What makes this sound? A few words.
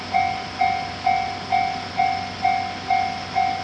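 crossing bell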